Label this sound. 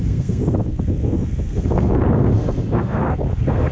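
wind noise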